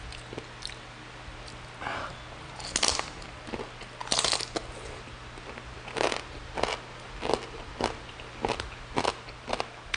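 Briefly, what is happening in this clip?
Close-up biting and chewing of crispy roast pork belly crackling (lechon liempo).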